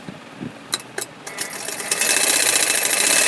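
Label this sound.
sewing machine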